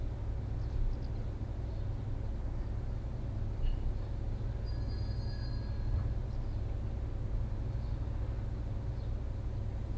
audresseles, rose des vents, gartenmorgen - audresseles, rose des vents, garten + restaurantklingel
nachmittags im garten, das rauschen der lüftungsanlage des angrenzenden restaurants und die klingel der küche, die eine fertiggestellte mahlzeit markiert
fieldrecordings international:
social ambiences, topographic fieldrecordings